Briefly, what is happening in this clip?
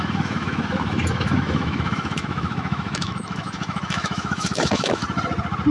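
Motorcycle engine running at a steady low speed, a fast even pulse under the ride.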